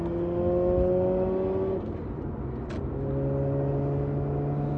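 Bridge-ported Mazda RX-8 twin-rotor rotary engine accelerating, heard from inside the cabin. The pitch climbs, drops at a gear change about two seconds in, then climbs again in the next gear, with a short click just after the shift.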